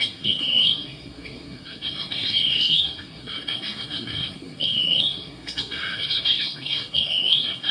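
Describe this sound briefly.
Black-capped babbler calling.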